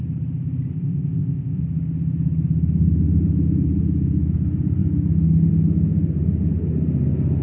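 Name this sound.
vehicle engine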